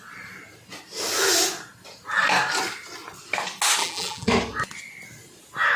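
Kitchen handling noises: a short hiss about half a second in, then a few sharp clicks and knocks.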